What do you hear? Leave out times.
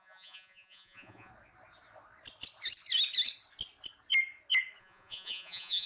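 White-rumped shama (murai batu) singing: loud bursts of rapid, varied whistled phrases.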